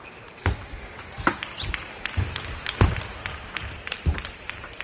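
Table tennis rally: the celluloid ball clicking sharply off the bats and the table about once or twice a second, with low thuds under several of the hits.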